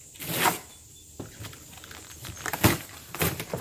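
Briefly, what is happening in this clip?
Cardboard shipping box being torn open by hand.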